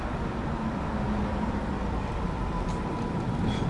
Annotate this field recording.
Menschen, Autos, Straßenbahnendhaltestelle, etc. Aufgenommen am 12.2.2018 am späten Nachmittag. Aufnahme bei einem Soundwalk im Rahmen eines Workshops zu Klangökologie. Mit Beeke, Greta und Selma. ZoomH4n + RødeNT5